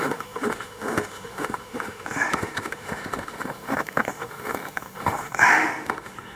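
Plastic bulkhead fitting's nut being hand-tightened against a plastic bucket wall: a string of irregular clicks and creaks from the threads and the flexing bucket, with a short strained breath about five and a half seconds in.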